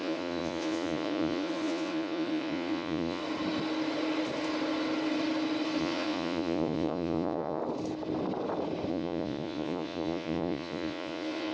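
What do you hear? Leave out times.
Airbus A330 turbofan engines running at low power as the airliner taxis: a steady rushing sound with one constant held tone.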